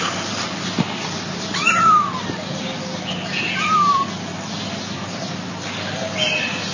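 Kitten mewing: three short, high mews about two seconds apart, each rising then falling in pitch.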